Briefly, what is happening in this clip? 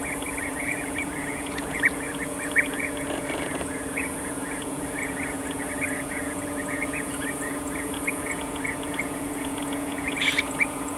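European bee-eaters calling: short, sharp calls repeated many times at irregular intervals, over a steady low hum.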